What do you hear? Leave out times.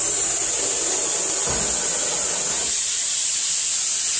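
Water spraying hard from a garden hose's brass nozzle onto the aluminium fins of a commercial freezer's evaporator coil.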